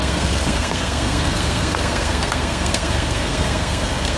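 Steady hurricane rain falling, with a few sharp ticks of drops striking close by.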